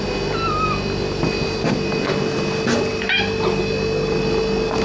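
Domestic cat meowing for food: a faint short meow about half a second in and a louder one just after three seconds, with a few soft clicks between.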